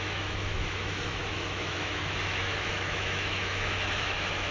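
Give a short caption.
Airbus A350-900's Rolls-Royce Trent XWB turbofans running at low taxi power as the airliner rolls past: a steady jet rumble and hiss with a faint wavering tone.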